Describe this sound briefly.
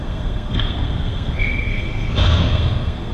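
Ice hockey game sounds in an indoor rink: a steady background of skating and play.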